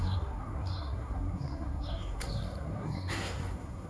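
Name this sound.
bird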